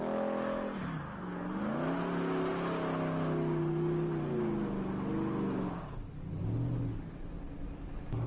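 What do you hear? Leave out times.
Lifted Ram pickup's Hemi V8 revving hard and loud while it spins donuts in snow, its pitch climbing and dropping over and over with the throttle.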